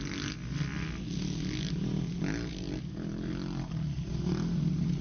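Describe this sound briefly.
Motocross dirt bike engines revving and running on the track, the pitch rising and falling again and again as the riders accelerate and back off.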